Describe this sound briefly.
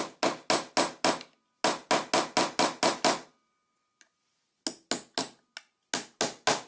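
Claw hammer driving metal T-nuts into an MDF board.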